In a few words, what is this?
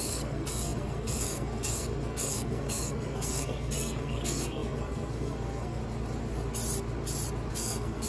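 spray paint can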